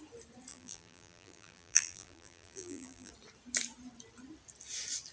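Close-up eating sounds: a fork clicking sharply on a plate twice while fried noodles are twirled and lifted, soft mouth and chewing sounds, and a short slurp-like hiss near the end as the noodles go in.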